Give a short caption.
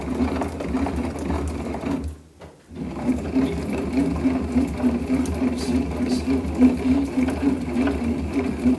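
Bat rolling machine running a 2021 Marucci CAT9 baseball bat between its pressure rollers by hand. It makes a steady, rhythmic mechanical whirring with a low hum.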